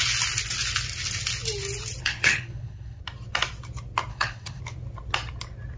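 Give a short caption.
Scattered small clicks and taps from handling slime and makeup items over a low steady hum.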